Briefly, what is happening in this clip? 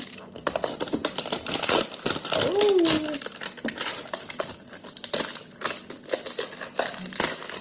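Plastic bubble wrap crinkling and crackling in irregular bursts as it is pulled and torn off a cardboard box by hand.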